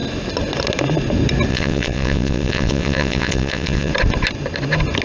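Handling noise from a hand-held phone being swung about: irregular sharp clicks and knocks on the microphone over a steady hiss, with a voice murmuring briefly.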